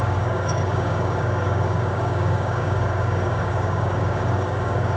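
Steady low hum of a running machine or appliance, even and unchanging, with no other sound standing out.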